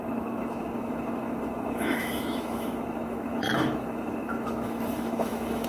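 A woman's single short burp about halfway through, just after a sip of red wine, over a steady low hum in a quiet room.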